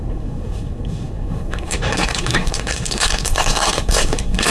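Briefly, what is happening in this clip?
A football trading-card pack's wrapper being torn open and crinkled.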